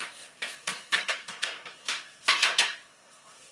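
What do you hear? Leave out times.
Wooden shelf boards being handled and fitted into a pop-up counter's metal tube frame: irregular knocks and clatters, with a few short scrapes as boards hit and slide against the frame and each other.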